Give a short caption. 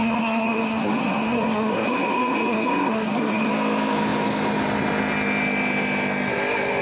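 Kawasaki Ninja 250R parallel-twin engine running under way at steady revs, with wind rush over the microphone.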